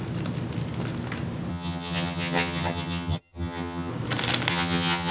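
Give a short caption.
Thin clear plastic wrapper crinkling and tearing as it is unwrapped from a toy gumball capsule, with scattered small crackles and clicks.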